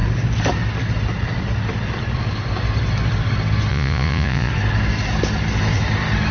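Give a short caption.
Traxxas TRX-4 scale RC crawlers driving through shallow water, their electric motors and gearboxes running steadily, with a few light clicks.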